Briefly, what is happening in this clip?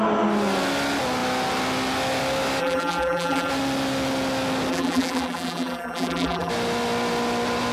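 Racing car engines at high revs on track, heard in a run of short clips. Each clip holds a long, steady engine note that slides slowly up and down in pitch.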